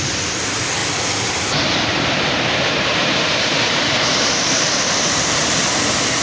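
Sea surf, a steady rushing wash of waves that swells slightly about two seconds in.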